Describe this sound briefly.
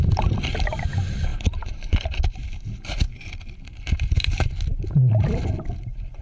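Scuba breathing heard underwater.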